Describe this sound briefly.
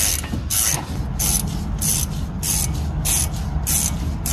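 Socket ratchet wrench being worked back and forth to run down a brake caliper bolt.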